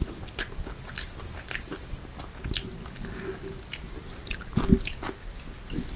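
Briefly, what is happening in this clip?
Close-miked chewing and mouth sounds of a person eating chole kulche, with many small wet clicks throughout.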